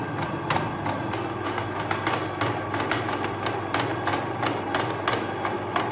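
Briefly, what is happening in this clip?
Electric meat grinder running with a steady hum, with irregular clicking and knocking throughout, as peeled bananas are ground and pushed out through the plate as a mash.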